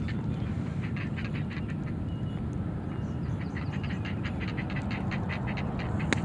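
Ducks quacking in quick runs over a low, steady outdoor rumble, with one sharp click near the end.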